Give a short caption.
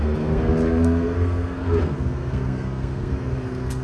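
Road traffic at a street crossing.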